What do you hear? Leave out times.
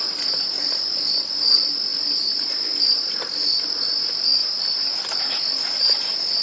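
Night insect chorus, crickets trilling in a continuous, steady, high-pitched drone, with only faint scattered sounds beneath it.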